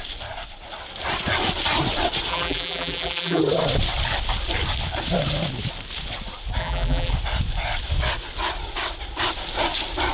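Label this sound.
dog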